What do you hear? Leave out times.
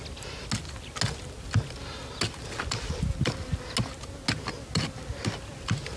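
A small hand hoe chopping into dry, stony soil, making a run of sharp clicking strikes.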